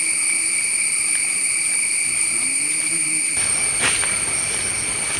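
Insects droning steadily outdoors, a continuous high-pitched buzz with a faint tap about four seconds in.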